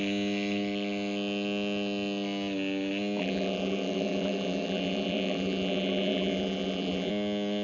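Two small brushed DC motors coupled shaft to shaft are running with a steady electric hum, one driving the other as a generator. The hum dips briefly about two and a half seconds in.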